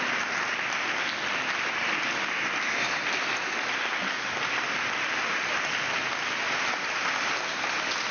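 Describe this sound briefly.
Audience applauding steadily, one long unbroken round of clapping.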